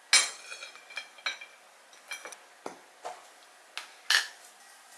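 Glass and ceramic tableware knocking and clinking on a table as a dish and a glass jar are handled: about eight sharp clinks, the loudest ringing briefly about a third of a second in, with another strong one just after four seconds.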